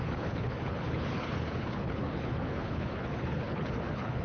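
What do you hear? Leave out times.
Wind buffeting the microphone in gusts over a steady low rumble of a passing cargo ship and the water.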